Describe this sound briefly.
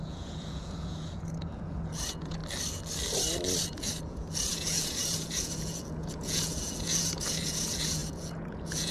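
Spinning reel being cranked to wind in line.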